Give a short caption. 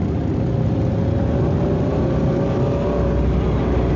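Cruiser motorcycles and hot rod cars driving past one after another, their engines making a steady low rumble.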